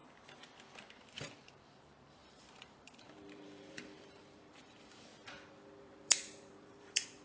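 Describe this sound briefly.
Small clicks and rattles of a USB cable and plug being handled, with a faint steady hum.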